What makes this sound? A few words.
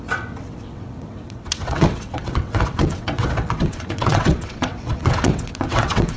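cheese grater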